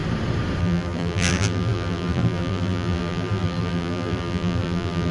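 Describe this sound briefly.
Steady low rumble inside a car cabin with the engine running.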